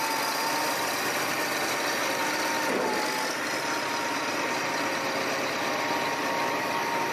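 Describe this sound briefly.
Large farm tractor's engine running steadily while the hydraulics hold its tipping trailer raised to dump chopped corn silage.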